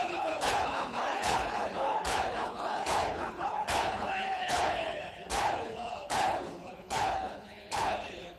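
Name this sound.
chest beating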